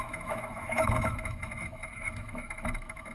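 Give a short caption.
Small sailboat under sail, heard from a camera high on its mast.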